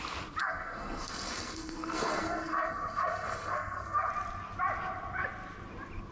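Deer-hunting hounds baying: a run of drawn-out cries starting about half a second in and repeating in bursts. A single sharp click comes just before them.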